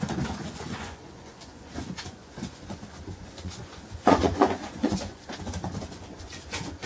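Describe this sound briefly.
Five-week-old Carolina Dog puppies making small vocal sounds as they play.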